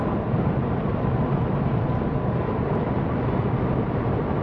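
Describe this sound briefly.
Bus engine and road noise heard from inside the cabin: a steady drone as the bus drives along at an even speed.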